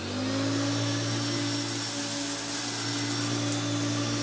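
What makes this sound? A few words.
vacuum cleaner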